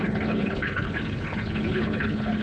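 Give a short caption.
Prawn and egg fritters frying in hot oil in a wok: a steady sizzle with many small crackles.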